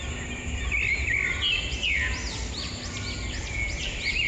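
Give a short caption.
Small birds chirping.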